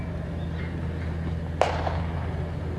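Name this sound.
baseball field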